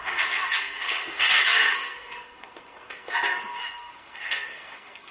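Metal chain rattling and clanking as a young African elephant pulls and swings a tire chained to a concrete post, in a few short bursts, the loudest about a second in and two smaller ones later.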